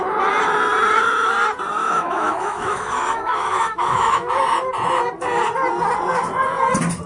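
A flock of red shaver laying hens clucking, many overlapping calls at once, with a few sharp clicks scattered through.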